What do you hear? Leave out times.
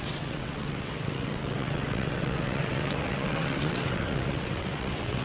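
A motor vehicle engine running steadily nearby, a low hum that grows slightly louder.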